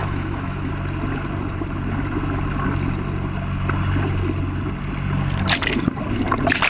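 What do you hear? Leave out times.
Motorboat running under way: a steady engine hum with water rushing along the hull.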